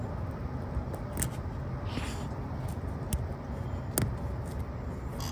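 Small, scattered metal clicks and scrapes of an Allen wrench picking packed oil and grime out of a vacuum-pump bolt head, over a steady low rumble.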